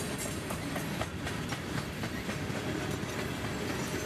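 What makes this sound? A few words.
freight train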